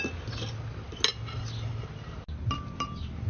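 Metal spoons clinking against ceramic bowls and plates as people eat, with several sharp clinks; the loudest comes about a second in.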